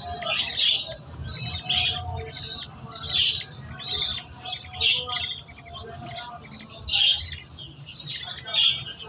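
Budgerigar chicks giving high begging chirps in short bursts, about once or twice a second, while being hand-fed formula from a syringe.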